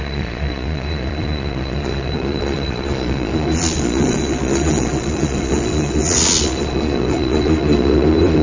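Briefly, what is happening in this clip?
Norfolk Southern diesel locomotive approaching with its train, its engine rumble growing steadily louder.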